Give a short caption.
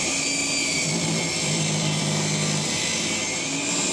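Makita MLT100 table saw ripping a length of softwood structural lumber, the motor running continuously under load with its pitch wavering as the board is fed through the blade.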